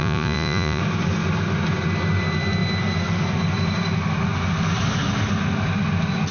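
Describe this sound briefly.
SpeedLight laser cutting machine running as it cuts corrugated cardboard.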